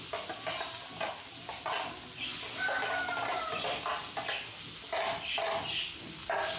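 Shredded cabbage and capsicum sizzling in hot oil in a metal karahi as they are stirred. The spoon scrapes and knocks against the pan in about ten short strokes.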